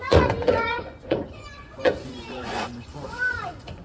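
A sharp click about a third of a second in, as a plastic trim fixing is prised with a screwdriver. It is followed by several short, high-pitched, voice-like calls in the background, the last one rising and falling.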